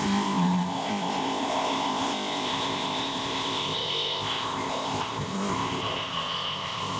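1972 Evinrude 4 hp Lightwin two-stroke twin-cylinder outboard running in a test tank, revved up on the throttle but not to full throttle. Its pitch climbs early on, drops sharply about four and a half seconds in, then rises and holds again.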